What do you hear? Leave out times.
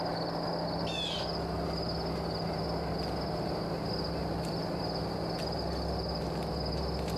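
Outdoor woods ambience: an owl hooting over a steady, rapidly pulsing high chirping that runs throughout.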